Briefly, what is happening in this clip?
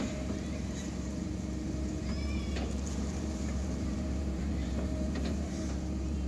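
Excavator's diesel engine running steadily, a constant low drone with a steady hum.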